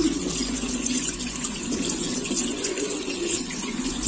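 Bathroom tap running into a washbasin, the stream splashing over a cupped hand. A brief steady tone sounds right at the start.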